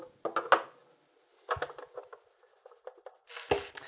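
Screwdriver undoing the screws on the underside of a computer case: scattered small clicks and scrapes, with short quiet gaps between.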